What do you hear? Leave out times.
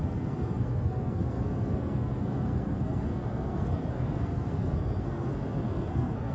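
Steady road and engine drone heard inside a moving vehicle's cabin on a highway.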